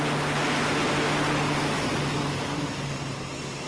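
E-2C Hawkeye's twin turboprop engines at full power for a catapult launch: loud rushing propeller noise over a steady low drone. It eases off over the last second or two and cuts off suddenly near the end.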